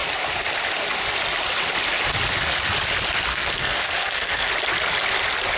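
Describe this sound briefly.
Shallow alpine meltwater stream rushing over stones.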